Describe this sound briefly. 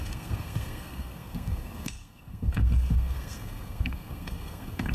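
Irregular metal clicks, scrapes and knocks as a tool works at a snap ring on the axle shaft of an MTD lawn tractor transaxle, with a few heavier thuds as the metal housing is handled on the wooden blocks.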